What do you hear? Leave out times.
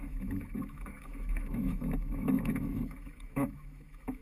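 Niagara 26 sailboat underway in chop: wind buffeting the microphone over water rushing and splashing along the hull, with scattered knocks from the deck and rigging.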